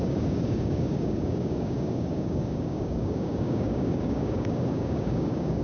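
Steady seaside ambience: wind rumbling on the microphone over the wash of sea surf, with one faint click about four and a half seconds in.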